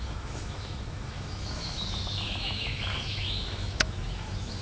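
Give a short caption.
Birds singing in woodland over a low steady rumble.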